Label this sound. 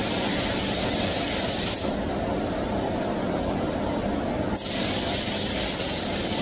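spray gun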